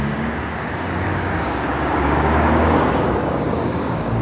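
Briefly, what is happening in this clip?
A locomotive-hauled test train approaching along the line, first heard as an engine drone whose pitch rises briefly.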